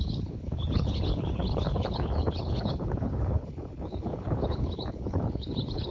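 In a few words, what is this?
birds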